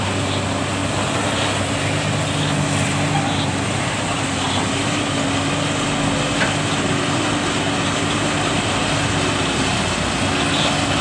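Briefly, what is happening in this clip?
Diesel engines of Mitsubishi Canter dump trucks running steadily.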